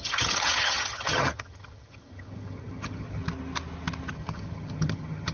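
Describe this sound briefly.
Pink foam-bead slime (floam) being cut with scissors, crunching in separate bursts.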